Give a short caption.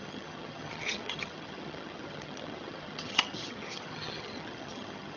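A handful of faint, short clicks and crinkles of thin plastic milk-bottle propeller blades being handled and pressed onto a wooden skewer, over near-silent room tone.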